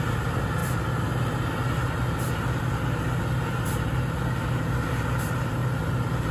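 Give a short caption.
New Holland TX68 Plus combine harvester, with its 310 hp Iveco engine, running under load as it harvests and unloads grain: a steady, even low drone.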